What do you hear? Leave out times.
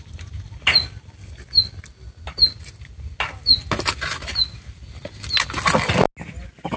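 Vervet monkeys handling and eating fruit pieces.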